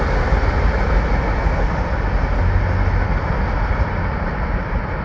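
Rumble of a freight train pulling away from a grade crossing after its last cars pass. The higher wheel noise dies away about two seconds in, leaving a steady low rumble.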